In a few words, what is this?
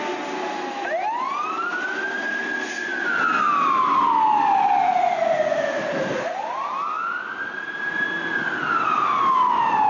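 siren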